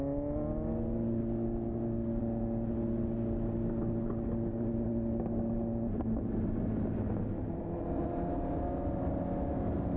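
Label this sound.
motorcycle engine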